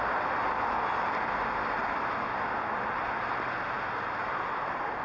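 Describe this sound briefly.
Steady, even hiss of outdoor city background noise, with no distinct events standing out.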